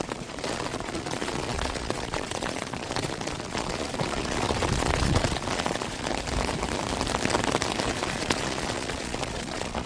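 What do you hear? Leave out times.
Steady rain, with many small drops striking an umbrella held over the microphone.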